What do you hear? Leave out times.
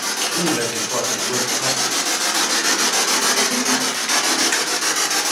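Continuous loud hissing static, steady throughout, with a few brief faint voice-like fragments in it.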